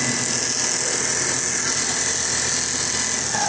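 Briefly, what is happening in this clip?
Computer-controlled rotating-head sewing machine running steadily as it stitches thick quilted winter-jacket material.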